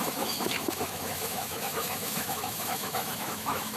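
Young Beauceron dogs panting around the microphone, over a steady outdoor hiss, with a few short knocks in the first second.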